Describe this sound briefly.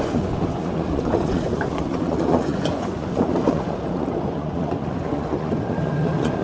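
Wind buffeting the microphone and water rushing past a small boat's hull on choppy water.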